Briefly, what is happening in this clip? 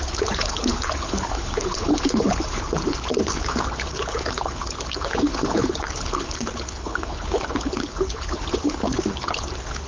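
Water trickling, with many small irregular splashes and drips over a low steady hum.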